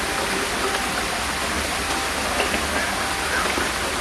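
Steady rush of running water at a koi pond.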